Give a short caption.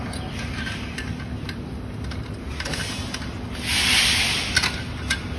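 Steel tubes of a swing-chair frame being worked together by hand.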